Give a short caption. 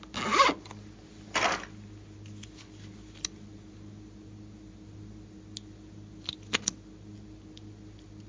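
Zipper on a silicone pop-it pouch pulled in short runs.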